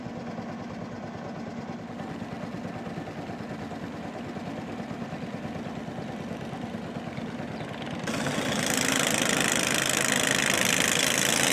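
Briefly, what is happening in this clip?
Small boat's motor running steadily with an even drone.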